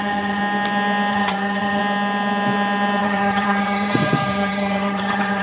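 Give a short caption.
A small brushed DC hobby motor spins a plastic propeller at a steady speed, giving a steady electric whine over a low hum. There are a few light knocks as the board is handled.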